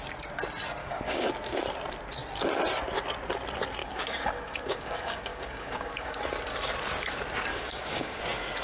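Close-miked eating of spicy sweet potato vermicelli noodles: chewing and mouth sounds, with scattered light clicks of chopsticks against a stainless steel pan. Two louder slurps of noodles come about one and two seconds in.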